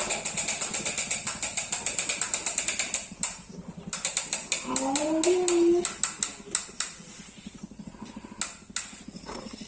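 A large plastic toy dump truck clicking as it rolls, a fast, even rattle of about eight clicks a second, turning slower and uneven after about three and a half seconds. A child's brief vocal sound comes about five seconds in.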